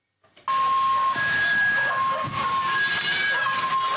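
A two-tone siren alternating between a low and a high note, each held for just under a second, starting about two-thirds of a second in over loud street noise.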